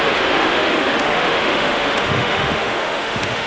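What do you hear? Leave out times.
Lake surf.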